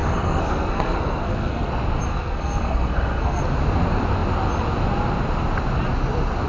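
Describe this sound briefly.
Busy city-street traffic.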